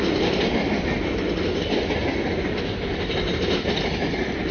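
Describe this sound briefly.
Freight cars of a work train rolling past close by, steel wheels running over the rails with a loud, steady rumble and a continuous clickety-clack at the rail joints.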